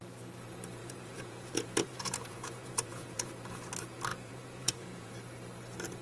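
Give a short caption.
Irregular small clicks and ticks of a precision screwdriver turning tiny screws into a camera's sheet-metal back plate, over a steady low hum.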